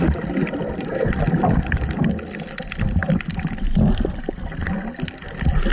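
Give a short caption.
Muffled underwater noise heard through a camera's waterproof housing: water rushing and gurgling, broken by many irregular knocks and bumps.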